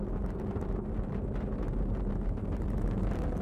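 Falcon 9 first stage's nine Merlin 1D engines heard from the ground during ascent under full thrust: a steady low rumble with crackling.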